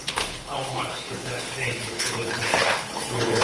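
Speech: an audience member asking the presenter a question, with a sharp click at the very start.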